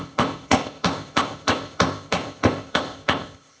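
Hammer driving a cable staple over the Romex wire into a wooden wall stud: about eleven quick, even blows, roughly three a second, stopping shortly before the end.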